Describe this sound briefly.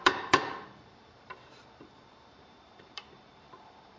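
Wood chisel being struck with quick blows, cutting a notch into a wooden timber a little at a time: three runs of four or five fast strikes, with a few single taps in between.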